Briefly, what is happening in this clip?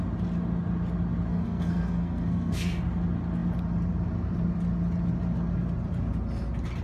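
Puyuma Express TEMU2000 tilting train.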